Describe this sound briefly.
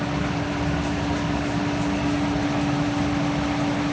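A steady mechanical hum with one strong constant low tone and fainter tones above it, such as a ventilation fan or air-handling unit makes, running unchanged.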